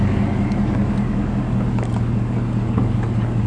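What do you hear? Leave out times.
A car engine idling with a steady low hum, over street noise.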